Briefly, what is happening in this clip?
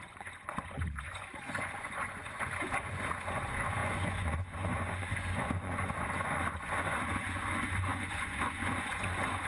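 Rushing whitewater hissing and splashing against the nose of a surfboard as it rides a broken wave, heard from a camera mounted on the board.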